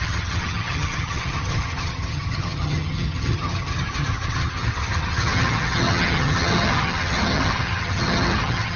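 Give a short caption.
Mercedes 220SEb fuel-injected straight-six running in a garage.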